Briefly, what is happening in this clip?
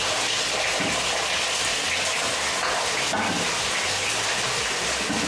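Beef liver slices sizzling in hot oil in a frying pan, a steady loud hiss.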